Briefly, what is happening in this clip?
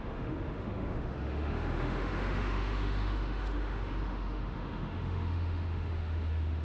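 City street traffic: engines of buses and cars running close by as a steady low rumble.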